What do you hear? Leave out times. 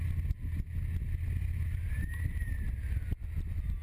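Motorcycle engine running with a steady low rumble of engine and wind while riding.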